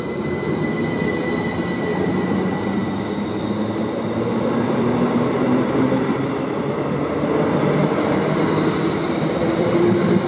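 Electric multiple-unit passenger train passing close by at speed: steady rumble of wheels on rail with a high, steady electric motor whine on top.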